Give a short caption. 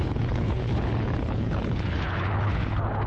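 Snowmobile's two-stroke engine running hard and steadily under load, with a loud, dense rushing noise over it.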